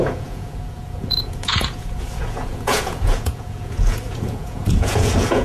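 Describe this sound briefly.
Irregular knocks and clatters.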